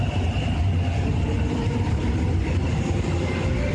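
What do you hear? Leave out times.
Korail Line 3 electric multiple unit pulling away from a station platform, its Mitsubishi GTO VVVF inverter whining in several tones that shift upward in steps as the train accelerates, over the low rumble of the wheels on the rails.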